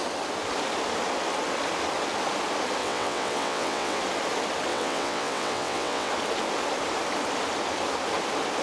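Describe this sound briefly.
Fast-flowing alpine river, the upper Isar, rushing over its gravel bed: a steady rush of water that steps up and down slightly in level a few times.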